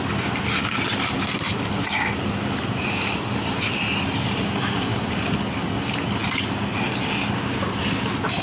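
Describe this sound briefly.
Hands working a ripe palmyra palm fruit, pulling off its cap and tearing at the fibrous pulp: irregular crackling, tearing and rustling with a few sharp clicks, over a faint steady hum.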